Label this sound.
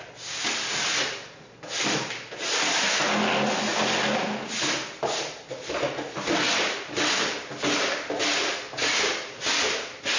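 broom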